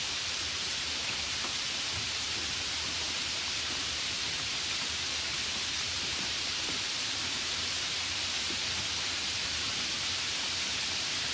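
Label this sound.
rain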